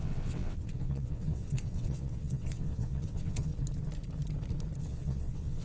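Fire crackling, with irregular sharp pops over a low steady rumble; a hiss in the upper range drops away about half a second in.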